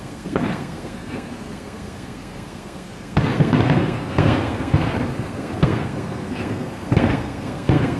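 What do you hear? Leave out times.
Aerial fireworks shells bursting.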